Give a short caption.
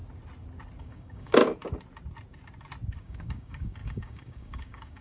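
Scattered metallic clicks and clinks of a small wrench working a bolt loose on a scooter's final-drive gear case.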